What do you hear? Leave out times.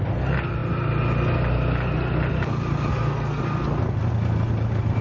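Engine and road noise of a moving passenger vehicle heard from inside it.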